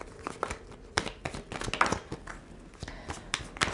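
A deck of oracle cards being shuffled overhand by hand: cards sliding and slapping against each other in an irregular run of light clicks.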